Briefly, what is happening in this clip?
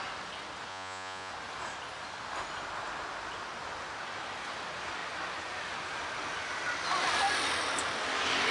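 City street traffic: cars and motor scooters driving past, with a continuous road noise.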